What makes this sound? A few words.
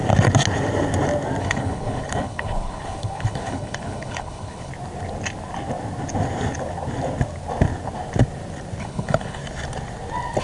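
cat chewing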